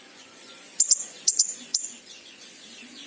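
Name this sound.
sunbird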